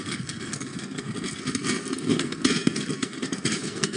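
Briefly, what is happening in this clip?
Off-road 4x4's engine running at low speed as the vehicle crawls over a rocky track, with scattered knocks of stones under the tyres.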